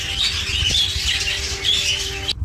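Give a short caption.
Budgerigars chattering with many short, quick chirps.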